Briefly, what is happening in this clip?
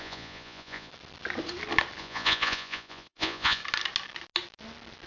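Scattered clicks and knocks of a plastic bottle filled with dog treats as a Pembroke Welsh Corgi puppy noses and pushes it about, in short clusters a few times.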